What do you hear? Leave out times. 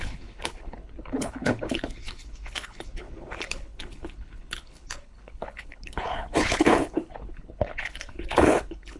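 Close-up eating sounds: biting and chewing a sauced lamb chop, with wet smacking and crunching throughout.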